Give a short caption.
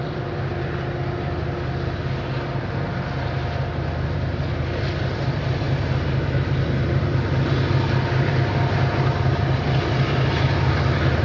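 A lash-up of several Union Pacific diesel-electric freight locomotives running, a steady low engine drone that grows gradually louder as the units draw near.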